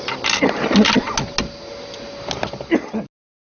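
Handling noise: irregular sharp clicks and knocks with rustling, cutting out suddenly just before the end.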